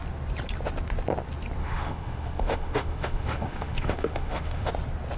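A person chewing a mouthful of cream cake close to the microphone: many quick mouth clicks and smacks, several a second, over a low steady hum.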